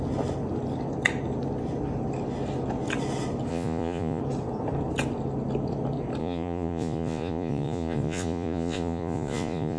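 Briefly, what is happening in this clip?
A person chewing and biting into a chicken avocado sandwich close to the microphone.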